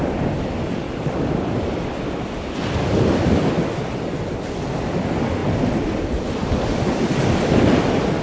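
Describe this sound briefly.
Ocean surf.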